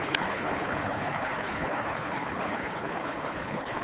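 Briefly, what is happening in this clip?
Steady road traffic noise.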